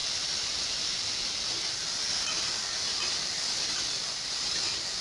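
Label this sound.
simmering pan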